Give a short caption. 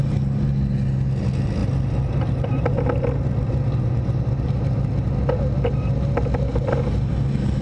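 Tank's diesel engine running close under the camera, a loud, heavy low drone.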